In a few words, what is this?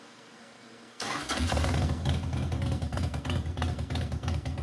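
motorcycle engine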